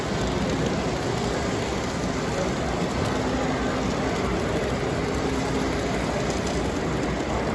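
Steady background noise of a crowded room, with faint distant voices.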